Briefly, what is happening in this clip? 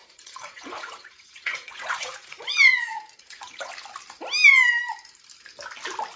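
Young kitten being bathed in a sink of water: water splashing and dripping as it is held and moved.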